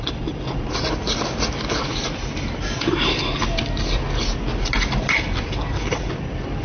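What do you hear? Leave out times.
A person eating spicy noodles: drawing noodles into the mouth and chewing, with many short, scattered wet clicks and smacks.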